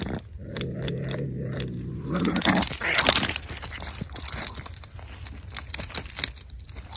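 Dry grass and straw crunching and rustling as they are trampled, loudest about two and a half to three and a half seconds in, then scattered crackles and clicks. Before that a low, steady drone runs for the first couple of seconds.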